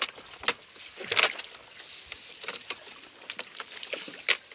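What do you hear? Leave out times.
Wet cast net and caught fish slapping and splashing on the wooden floor of a boat as the fish are shaken and picked out of the mesh: a scattered run of irregular sharp slaps and patters, some louder than others.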